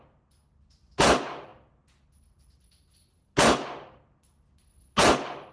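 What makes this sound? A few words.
pistol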